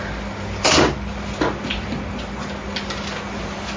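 A single sharp knock about a second in, then a fainter tap shortly after, like hard objects set down on a desk, over a faint steady hum.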